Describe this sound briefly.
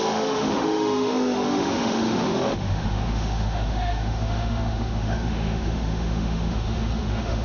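Twin-turbo Corvette C7 V8 on a chassis dyno, with the X-pipe off the exhaust, making a wide-open-throttle pull.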